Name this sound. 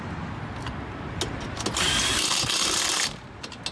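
impact wrench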